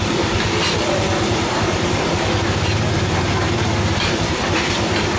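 Steady low rumble of a gas burner flame under a wok of hot frying oil, with the oil hissing and bubbling. Sharp metallic clinks of the perforated skimmer against the wok come twice, about half a second in and again about four seconds in.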